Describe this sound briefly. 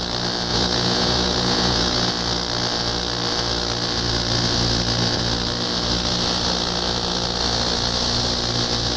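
Steady electrical mains hum with buzz and hiss, and no other sound.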